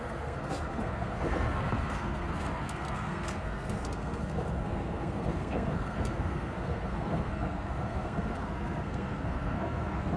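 Keikyu 1000 series electric train running at speed, heard from the driver's cab: a steady rumble of wheels on rail with sharp ticks and knocks scattered through the first half.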